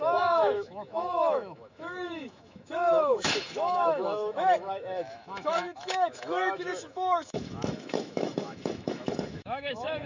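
A single suppressed sniper-rifle shot cracks out about three seconds in, the loudest sound here. Voices talk around it, and near the end comes a rapid string of sharp cracks.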